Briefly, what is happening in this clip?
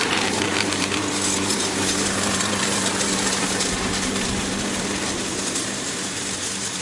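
Gas walk-behind push mower engine running steadily while mowing grass, dipping a little in level late on and coming back up.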